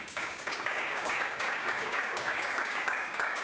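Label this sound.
applause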